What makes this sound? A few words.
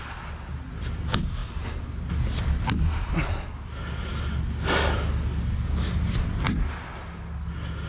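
felling wedge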